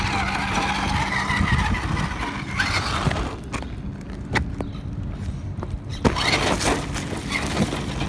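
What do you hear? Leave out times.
Axial Deadbolt RC rock crawler's electric motor and gearbox whining as it climbs.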